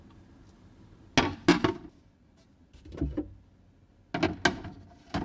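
Lidded glass food-storage containers being set down and shifted on refrigerator shelves: a handful of knocks and clinks, some in quick pairs.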